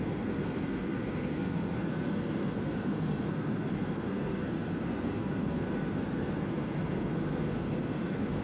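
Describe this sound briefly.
Steady cabin drone of a Boeing 737-900ER in flight, heard from a window seat beside the wing: the rush of airflow and the CFM56-7B turbofans running evenly, with a few faint steady whining tones above the roar.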